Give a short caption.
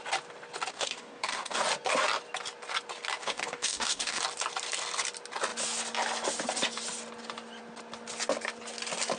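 Unboxing noises from a printer's packaging: tape on the cardboard box being cut, cardboard and packing material handled and plastic wrap taken off the printer, giving an irregular stream of crackles, rustles, taps and knocks. A faint steady hum runs underneath.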